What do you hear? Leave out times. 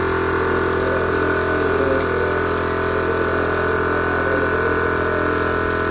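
Air compressor running steadily for spray painting, a constant mechanical hum.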